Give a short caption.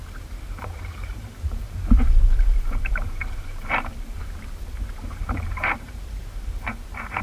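Hobie Revolution 16 kayak being paddled with a double-bladed paddle: irregular small splashes, drips and light knocks of the paddle strokes over a steady low rumble.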